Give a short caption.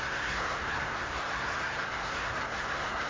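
Steady rushing wind noise on the microphone of a camera riding on a moving motorcycle.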